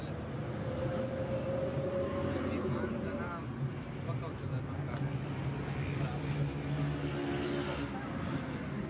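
Indistinct voices over a steady low mechanical hum.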